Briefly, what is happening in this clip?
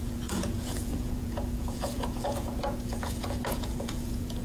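Screwdriver and screws clicking and ticking against a metal drive-housing cover as it is screwed back onto a Graco Reactor pump, a few sharp clicks standing out, over a steady low hum.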